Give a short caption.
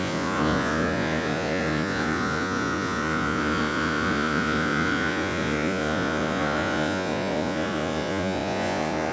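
Propane shrink-wrap heat gun burning steadily, a continuous rushing flame noise, as its flame heats the plastic shrink bag's cuff at the base of a pallet to shrink it.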